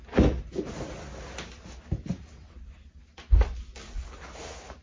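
An exercise mat being flapped open and laid down on the floor: a sharp thump about half a second in, two softer knocks around two seconds, and another loud thump at about three and a half seconds, with rustling in between.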